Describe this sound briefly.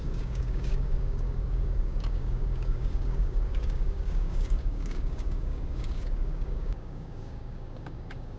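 In-cabin sound of a 2023 Chevrolet Colorado ZR2 pickup with its 2.7-litre turbo four-cylinder, driven slowly: a steady low engine and tyre rumble with scattered light clicks.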